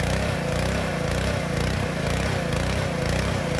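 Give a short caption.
Ryobi pressure washer's Honda small engine starting and running while surging: its speed keeps rising and falling instead of holding steady.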